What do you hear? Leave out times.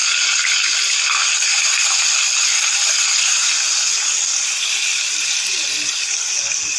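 Chopped onions dropped into hot oil in a frying pan.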